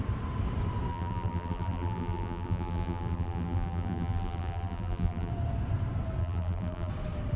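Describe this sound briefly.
A train running on a nearby line.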